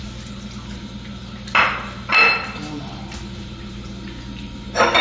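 A few short clinks of cat food bowls, about two seconds in and again near the end, one of them ringing briefly, over a faint steady low hum.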